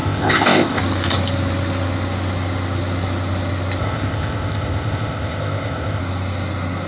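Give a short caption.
Komatsu hydraulic excavator's diesel engine running steadily as it digs, with about five sharp clanks from the bucket and boom spread through.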